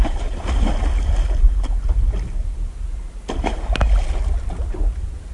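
A hooked fish thrashing and splashing at the water's surface beside a small boat. The heaviest splashing comes a little past halfway. A low wind rumble on the microphone runs underneath.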